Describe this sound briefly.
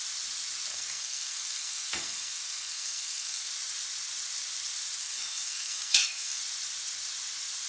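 Shrimp sizzling in butter and oil in a nonstick frying pan with a steady hiss, stirred with a spatula.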